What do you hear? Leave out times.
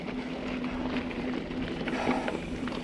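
Mountain bike riding fast over a dirt singletrack: tyres crunching on dirt, with frequent knocks and rattles from the bike over bumps and a steady low hum underneath.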